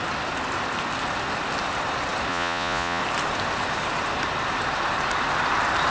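Long articulated truck running at low speed as it slowly reverses: a steady, noisy engine hum that grows a little louder near the end.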